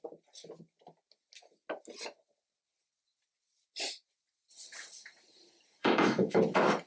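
Wooden boards knocking and clattering against each other and the workbench as they are handled. Scattered light taps, then a quick run of louder knocks about five and a half to six and a half seconds in.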